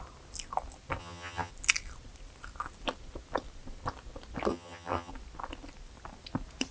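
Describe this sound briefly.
A person chewing soft chocolate layer cake close to the microphone, with many short mouth clicks.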